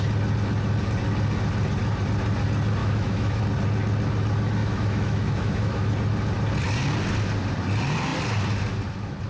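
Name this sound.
car exhaust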